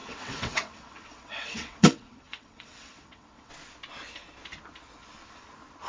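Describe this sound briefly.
Clatter of household things being picked up, moved and set down: scattered knocks and rustles.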